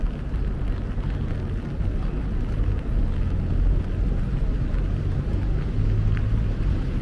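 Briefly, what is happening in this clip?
Steady city street ambience: a continuous low traffic rumble with an even background hiss.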